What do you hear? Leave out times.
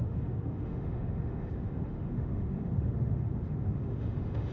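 A steady low rumble, like wind on the microphone, throughout.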